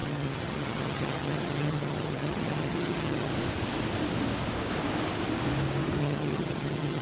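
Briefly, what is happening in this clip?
Waves rushing and wind buffeting the microphone, with the low, steady drone of boat engines underneath.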